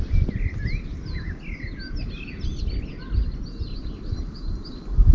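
Small birds chirping and twittering, many quick overlapping calls starting about half a second in, over a steady low rumble.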